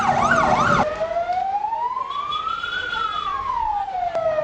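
Ambulance siren sounding. It goes in a fast yelp for about a second, then switches to a slow wail that climbs, falls and starts to climb again.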